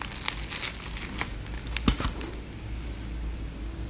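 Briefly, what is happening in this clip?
A coffee bun with a crisp topping torn apart by hand.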